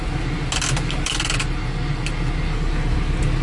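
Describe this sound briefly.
Car engine idling steadily, heard from inside the cabin.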